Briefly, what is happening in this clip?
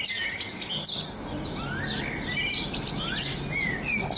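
Small garden songbirds calling faintly.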